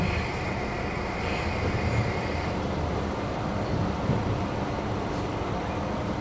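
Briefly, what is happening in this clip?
Hitachinaka Seaside Railway diesel railcar running along the line, a steady rumble and hum. Scattered sharp clicks come as the wheels cross rail joints.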